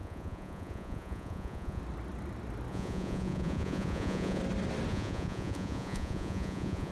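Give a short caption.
Steady low wind and tyre rumble from a moving bicycle.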